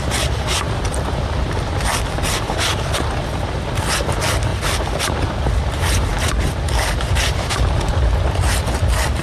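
A cleaver slicing a banana-plant trunk into thin rounds on a wooden chopping board: irregular sharp knocks, about two a second, as the blade cuts through and strikes the board, over a steady low rumble.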